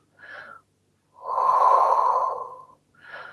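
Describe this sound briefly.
A woman breathing audibly while holding a stretch.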